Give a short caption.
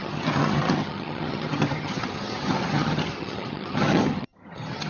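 Scissors cutting through plastic packing tape on a cardboard shipping box, with the tape crackling and the cardboard scraping and rustling as the flaps are pulled open.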